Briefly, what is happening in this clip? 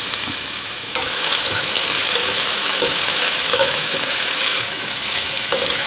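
Food sizzling in a hot frying pan while being stirred, with light clicks of the utensil against the pan.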